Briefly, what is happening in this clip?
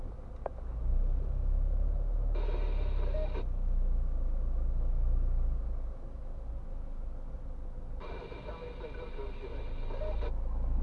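Car engine idling, heard inside the cabin while stopped at a red light.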